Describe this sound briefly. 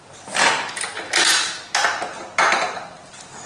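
Steel hydraulic trolley jack being dragged across a concrete floor and set under a small tractor's front end: scraping, metal clanks and clinks, and runs of quick clicks as the jack is worked.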